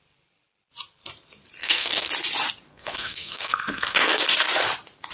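Blue-green stretchy 'mochi' slime (Maoxiu's 炸耳小麻薯) being folded and pressed between the hands, making a dense crinkly crackling. The crackling starts about two seconds in and comes in three long runs.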